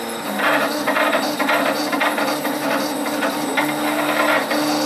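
CraftBot Plus 3D printer running a print: its stepper motors give steady tones that jump from pitch to pitch as the print head changes moves, with irregular rattling buzzes over them from about half a second in. There is some resonance from the sheet-metal frame and a faint high-pitched whine, which the owner puts down to either the gantry bearings or the motor drivers.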